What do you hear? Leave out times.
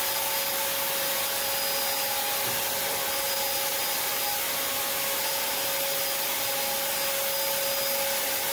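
Prolux X8 Elite backpack vacuum running steadily, with a rushing airflow and a steady motor whine.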